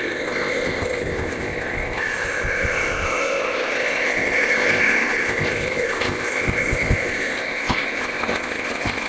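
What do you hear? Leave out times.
Scale RC crawler's electric motor and gear drivetrain whining as it drives.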